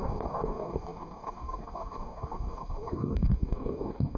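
Pool water sloshing and splashing around a camera held at and under the surface, with irregular knocks and gurgles as the water slaps the microphone; a cluster of louder knocks comes a little past the middle.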